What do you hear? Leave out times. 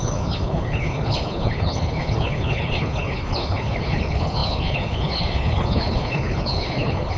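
Wild birds calling, many overlapping chirps and trills, over a steady low rumble.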